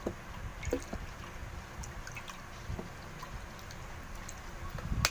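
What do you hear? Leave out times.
Foam booster trickling from a plastic bottle into a bucket of liquid detergent mix while a wooden stick stirs it, with liquid sloshing and small scattered clicks.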